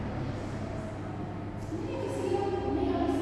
Roudnice nad Labem, Česká republika - vlak a hlasy na nádraží v Roudnici
posunovaný vlak a hlas paní v hale